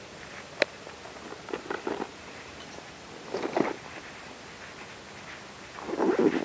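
Rustling and knocking from a fabric tackle backpack and the gear in it being handled, with a sharp click about a second in and a longer, louder rustle near the end.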